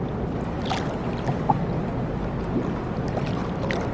Lithuania, Anyksciai, under the bridge
night sounds of the flooded river after autumn's rain and a dam in the distance..recorded while waiting for Nurse With Wound live...
Anykščiai district municipality, Lithuania, 10 November 2012